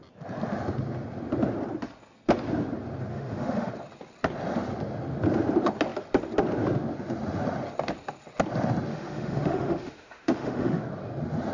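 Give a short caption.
Skateboard wheels rolling back and forth across a plywood mini ramp.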